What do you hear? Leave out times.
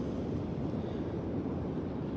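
Wind rumbling steadily on the microphone, a low, even noise with no separate events.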